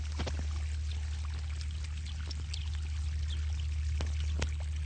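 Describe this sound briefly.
Steady sound of rain and running water, with a few sharp drips and splashes scattered through it.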